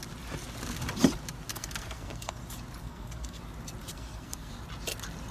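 Small clicks and scrapes of plastic forks against black plastic takeout containers of pasta, with one sharper click about a second in, over a low steady hum inside a car cabin.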